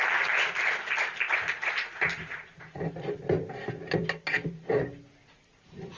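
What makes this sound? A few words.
audience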